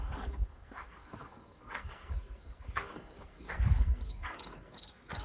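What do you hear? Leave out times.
Crickets calling.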